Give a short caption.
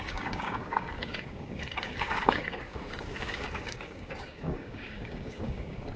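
Mountain bike ridden down a rocky singletrack: tyres rolling over stones under a steady rush of noise, with frequent irregular knocks and rattles from the bike.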